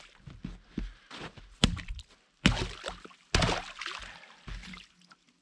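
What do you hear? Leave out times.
Hatchet chopping through creek ice.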